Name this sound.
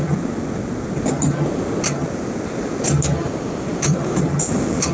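computer mouse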